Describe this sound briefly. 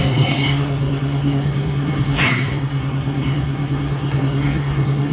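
A steady low machine hum with a fast, even pulse.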